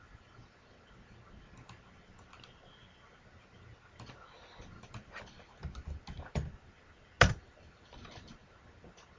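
Scattered clicks of a computer keyboard and mouse at a desk, with a few duller knocks around five and a half seconds in and one sharper, louder click about seven seconds in.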